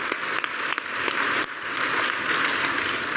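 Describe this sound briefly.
Audience applauding.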